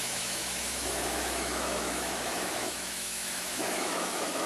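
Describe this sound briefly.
Pressure washer running: a loud, steady hiss of the water jet on the car's mud-caked door panels and windows, over the pump's steady hum, with the spray note surging now and then as the jet moves across the panels.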